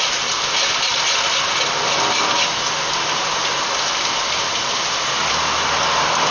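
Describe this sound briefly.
Raw potato rubbed on the coarse side of a metal box grater.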